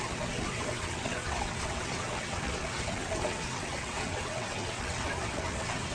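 Steady trickle and splash of water circulating in a large aquarium, as from a filter return, over a low steady hum.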